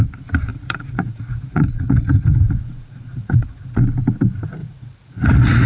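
Irregular knocks, thumps and creaks from a dog sled's frame jolting on the snow as the harnessed Siberian huskies tug at the gangline, with a burst of rushing noise near the end.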